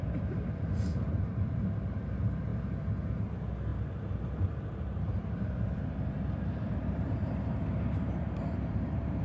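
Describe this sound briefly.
Steady low rumble of a car driving at speed, heard from inside the cabin: engine and road noise.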